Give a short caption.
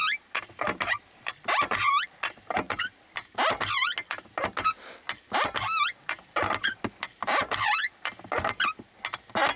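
Trewhella monkey grubber hand winch being worked by its lever.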